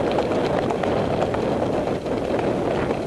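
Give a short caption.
Steady, muffled rush of wind and movement noise on a camera carried by a rider on horseback, with the horse's hoofbeats on the dirt trail underneath.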